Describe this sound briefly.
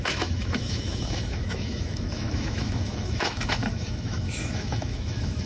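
Small cardboard boxes dropped one after another into a plastic shopping basket, making three sharp clacks and a few lighter taps, over a steady low hum of shop ambience.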